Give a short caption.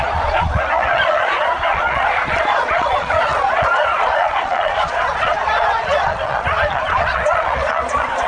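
A pack of hunting dogs barking and yelping together without a break, many voices overlapping.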